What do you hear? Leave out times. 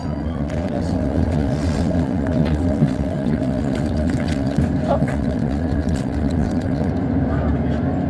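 Interior of a Class 156 Super Sprinter diesel multiple unit on the move: steady drone of the underfloor diesel engine with the rumble and clicks of wheels on rail.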